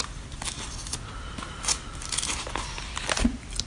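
Bible pages being leafed through: a scattering of faint, short paper rustles and crinkles.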